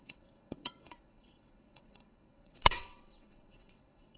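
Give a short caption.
OXO Good Grips hand-crank can opener cutting open a steel can.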